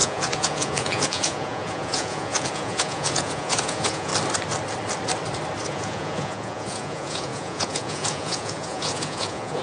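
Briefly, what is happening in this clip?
Gloved hands placing and shaping cookie dough balls on a lined baking tray.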